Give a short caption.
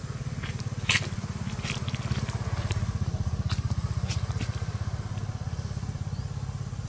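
Steady low rumble with scattered light clicks and crackles.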